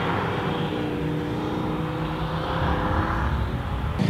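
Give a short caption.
Mercedes-AMG GT S's twin-turbo V8 through a titanium sport exhaust, revving hard on several drive-bys. The pitch climbs and falls with each run, and there are sharp cracks at the loudest moments.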